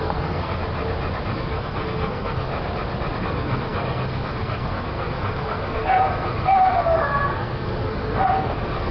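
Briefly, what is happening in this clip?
Rottweiler panting.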